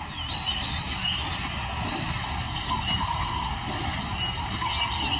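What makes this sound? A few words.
vehicle engine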